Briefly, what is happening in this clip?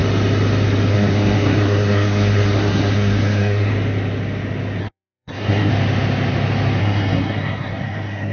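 A vehicle engine running steadily with a low, even drone.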